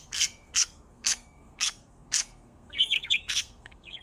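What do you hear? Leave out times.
Pet budgerigars calling.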